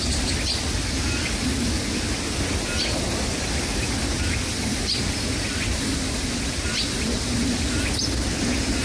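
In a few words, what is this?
birds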